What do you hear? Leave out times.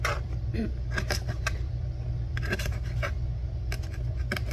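Small kitchen knife cutting through soft food and tapping on a cutting board.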